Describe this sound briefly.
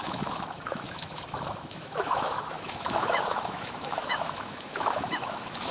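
Small waves lapping irregularly against the lake shore, in uneven splashy surges.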